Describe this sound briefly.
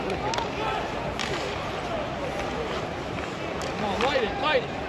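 Ice hockey heard from rinkside seats: the steady murmur of an arena crowd, broken by frequent sharp clacks of sticks on the puck and the puck hitting the boards. Scattered fan voices rise here and there.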